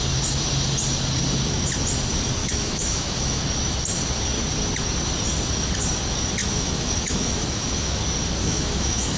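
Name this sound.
hummingbird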